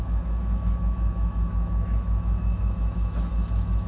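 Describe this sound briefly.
A steady low mechanical hum with a fast, even pulse, over kitchen sounds from a frying pan on the stove as an omelet cooks. A few sharp utensil clicks come through.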